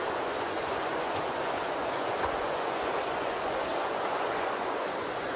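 A steady, even rushing noise that does not change.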